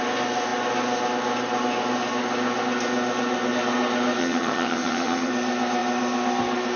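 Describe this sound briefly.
Motors of a homemade wall-painting robot whining as it moves its arm and paint roller.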